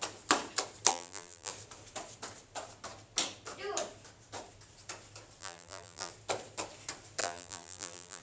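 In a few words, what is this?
footsteps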